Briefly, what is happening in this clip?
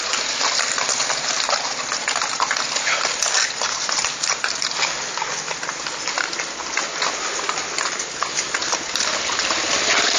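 Hooves of a group of ridden mules and horses clip-clopping on a wet paved street, many hoofbeats overlapping.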